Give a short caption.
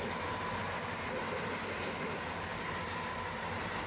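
A freight train of tank cars rolls past, shoved by a pair of EMD SD40-2 diesel locomotives.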